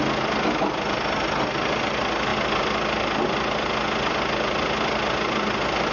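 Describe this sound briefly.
Valtra 6400 tractor's Sisu 4.4-litre four-cylinder diesel engine running steadily.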